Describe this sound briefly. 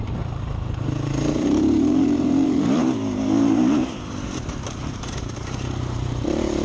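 Enduro motorcycle's single-cylinder engine ridden hard, its pitch climbing and falling as the throttle opens and shuts through the gears.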